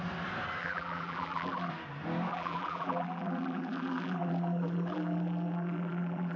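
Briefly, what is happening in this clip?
Ford Escort rally car's 1600 cc stage 3 tuned engine driven flat out, revving high and dropping away again and again through gear changes and corners, with the tyres squealing and skidding on tarmac at times.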